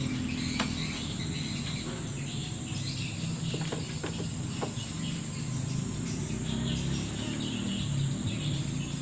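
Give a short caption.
Outdoor ambience dominated by a steady high-pitched insect drone, over a low hum, with a few short clicks.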